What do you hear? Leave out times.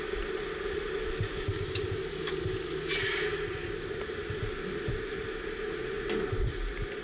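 Heavy truck engine running steadily to drive the crane boom's hydraulics during a lift, with scattered metallic clinks from the lifting chains.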